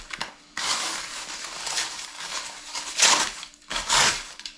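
Aluminium foil crinkling and crackling as it is handled and folded by hand, with two louder crumples about three and four seconds in.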